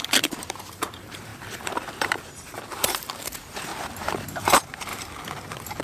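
Camping gear being rummaged by hand in a fabric storage box: rustling with scattered clicks and knocks, the sharpest about four and a half seconds in.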